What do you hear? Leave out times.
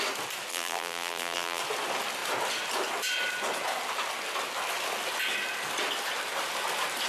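Hailstones pelting down: a dense, steady patter of countless sharp impacts.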